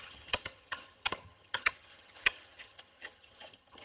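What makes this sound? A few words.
tree chopping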